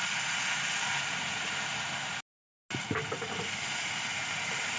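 Freshly added hyacinth bean pods and potato sizzling in hot oil in a kadai: a steady hiss. About two and a half seconds in it cuts out completely for half a second, and a small click follows as it comes back.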